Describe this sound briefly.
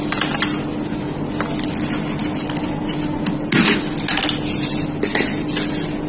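Kitchen dishware clattering on a stone countertop.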